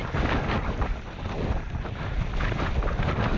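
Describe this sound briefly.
Wind buffeting the microphone of a mountain biker's helmet camera on a fast descent, with the tyres rumbling and the bike rattling and knocking over a rough, rocky dirt trail.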